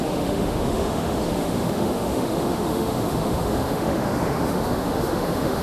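Ocean surf breaking and washing up a sandy beach, a steady rushing noise, with wind on the microphone.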